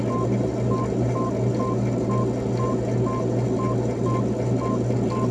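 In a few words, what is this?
phone keypad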